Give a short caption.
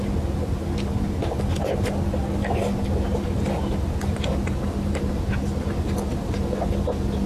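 A person eating braised fish with chopsticks close to the microphone: scattered small clicks and smacks of chewing and picking at the fish, over a steady low hum.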